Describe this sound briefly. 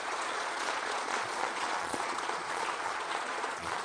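Audience applauding.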